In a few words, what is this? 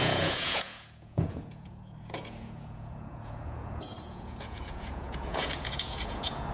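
impact driver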